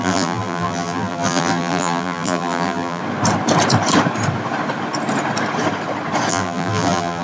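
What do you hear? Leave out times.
Plastic fidget spinner cube puzzle being twisted by hand during a solve: faint, irregular clicks and clacks of its layers turning, over a steady hiss.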